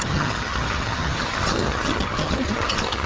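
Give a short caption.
Mountain bike rolling over a dirt and rock trail: steady tyre and trail noise with the bike rattling.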